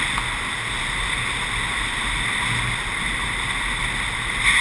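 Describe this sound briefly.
Wind rushing over the microphone of a camera on a paraglider in flight: a steady hiss.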